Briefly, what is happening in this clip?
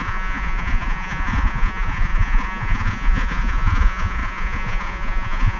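Wind rushing over the camera microphone together with the rumble of mountain-bike tyres rolling over tarmac and a gravel track. The noise is steady.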